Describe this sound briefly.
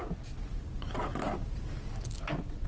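Computer-desk handling noise: scattered light clicks and a few short rubbing or rustling sounds while a mouse is moved and clicked.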